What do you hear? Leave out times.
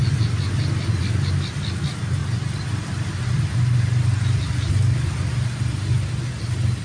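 A steady low motor hum.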